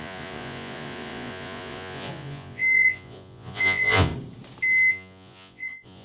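Microwave oven running with a steady hum that shuts off a little over two seconds in at the end of its one-minute heating cycle, then the end-of-cycle beeps, four short high beeps about a second apart. The door latch clunks open between the second and third beep.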